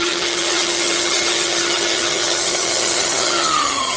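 Ash vacuum motor running with a steady hum and rush of air, then switched off about three and a half seconds in, its pitch falling as it winds down.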